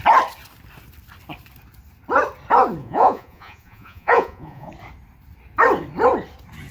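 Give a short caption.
Dogs barking in short bursts while play-fighting.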